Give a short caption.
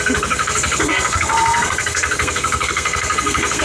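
Two-wheel hand tractor's single-cylinder diesel engine running under way while pulling a trailer, a rapid, even chugging.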